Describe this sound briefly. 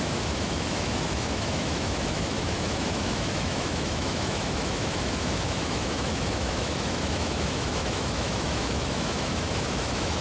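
A steady rush of white water: a wide river cascading over rock ledges.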